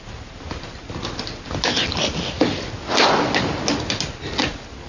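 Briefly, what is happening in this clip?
A dog gnawing on a chew bone.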